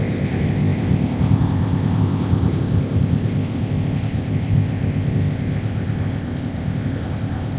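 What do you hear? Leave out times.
Street traffic: a steady low engine idle.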